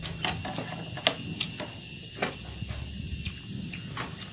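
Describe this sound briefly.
Close-miked eating of chewy boiled buffalo skin: wet chewing with irregular mouth clicks and lip smacks. A faint steady high-pitched tone runs under it.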